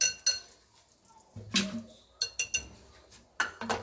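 Metal wire whisk clinking against a glass mixing bowl, then kitchenware clattering as the whisk is set down and a plastic lid is put over the bowl, with a longer clatter near the end.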